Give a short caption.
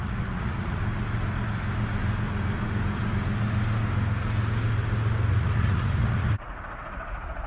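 A steady low mechanical rumble with a hum, like a large engine running.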